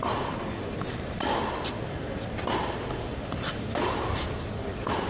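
Tennis rally: a tennis ball struck by racquets and bouncing on a hard court, about five sharp pops with a short echo of the hall after each. The loudest two, about a second and a half and four seconds in, are the near player's racquet strikes.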